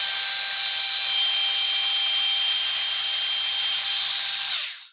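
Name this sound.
electric motor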